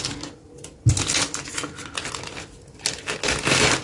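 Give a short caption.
Clear plastic bags crinkling as bagged plastic model-kit sprues are handled, in irregular bursts.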